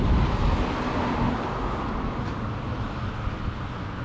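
Road traffic noise: a steady low rumble that is loudest in the first second or two and then eases off.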